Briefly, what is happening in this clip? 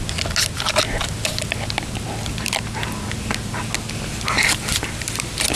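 A German Shepherd gnawing and chewing on a large bone, her teeth scraping and cracking on it in a run of irregular crunches and clicks.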